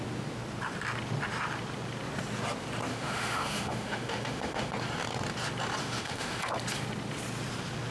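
Paper pages of a picture book being handled by hand: a run of rustles, scrapes and small clicks starting about half a second in and dying away near the end, over a faint steady hum.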